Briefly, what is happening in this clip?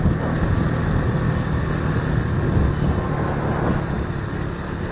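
Suzuki Raider 150 FI motorcycle's single-cylinder engine running at road speed.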